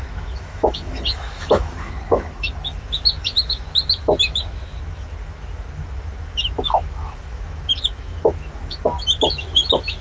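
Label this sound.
chicken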